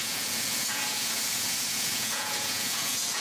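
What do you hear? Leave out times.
Raw crab slaughtering machine running in a processing plant.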